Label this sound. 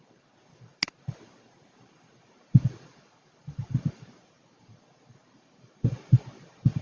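keyboard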